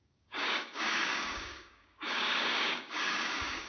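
A person breathing heavily and with effort: two long, loud breaths of about a second and a half each, the sound of someone acting out being unable to breathe.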